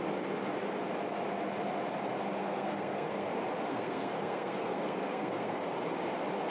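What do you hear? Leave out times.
Running noise inside a JR Kyushu 303 series electric train's motor car with Hitachi IGBT VVVF control, heard while under way.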